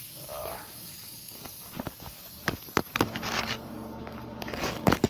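Handling noise: irregular knocks and clunks, the loudest about five seconds in, with a faint steady hum starting about halfway through.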